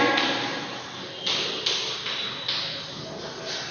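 Chalk writing on a blackboard: several short scratchy strokes at irregular intervals as a word is written out.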